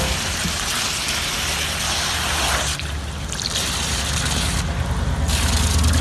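Water hissing from a garden hose spray nozzle, with splashing as a dog bites and paws at the jet. The spray drops off briefly about two and a half seconds in and again about four and a half seconds in.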